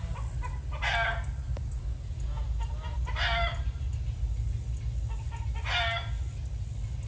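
Farmyard poultry calling three times, short calls about two and a half seconds apart, over a steady low rumble.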